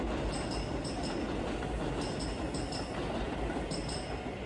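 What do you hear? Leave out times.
Keio Line electric commuter train pulling slowly into the station past the platform, its wheels clattering over the rails.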